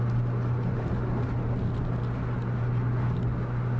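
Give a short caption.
Steady drone of a car's engine and tyres heard from inside the cabin at highway speed.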